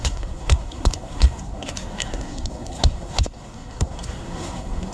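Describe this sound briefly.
Batoning firewood: a wooden baton knocking on the back of a blade driven into a log, sharp knocks in irregular runs.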